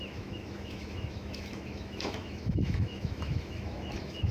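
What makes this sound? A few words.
bird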